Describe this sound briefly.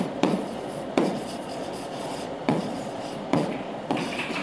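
Stylus tapping and scratching on an interactive touchscreen board as a word is handwritten: a string of short, irregular taps and strokes.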